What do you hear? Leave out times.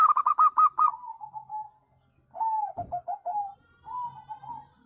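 Zebra dove (perkutut) singing: repeated phrases of rapid staccato cooing notes, each trailing off into a lower purring tail, with short pauses between phrases.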